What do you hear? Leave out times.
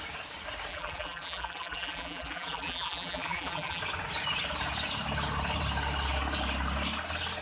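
A dense, steady chorus of high chirping and rasping from the lamp-lit trees.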